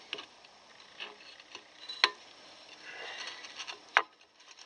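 Metal clicks and light scraping from rear drum brake parts (shoes, return spring and adjuster strut) being handled and fitted onto the backing plate. Two sharp clicks stand out, a little past one and a half seconds in and near the end.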